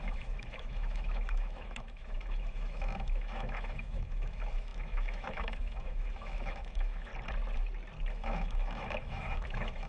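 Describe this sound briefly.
Sprint kayak paddling heard from a camera low on the boat: the Braca paddle blade splashes into the water close by on stroke after stroke, over constant water rushing and lapping against the hull and a steady low rumble.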